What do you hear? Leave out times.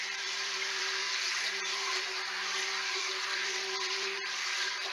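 Handheld stick (immersion) blender running in a plastic bucket of raw cold-process soap batter, a steady motor hum.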